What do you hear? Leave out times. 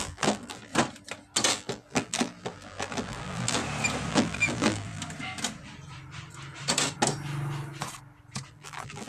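Plastic clicks, knocks and rubbing from the housing of an Epson L3210 ink-tank printer as its scanner unit is pressed shut and hands work at the front of the machine.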